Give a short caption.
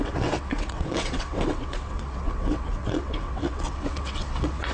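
Close-miked eating of a cream cake with cookie crumbs: soft, wet bites and chewing with many small clicks and the odd crunch, over a steady low hum.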